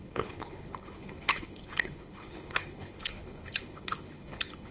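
A person chewing crispy fried fish close to the microphone, with sharp crunches every half second or so.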